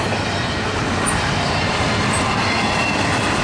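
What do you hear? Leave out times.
Norfolk Southern freight cars rolling past on the rails: a steady, loud rolling noise of steel wheels on track, with faint high squealing tones from the wheels.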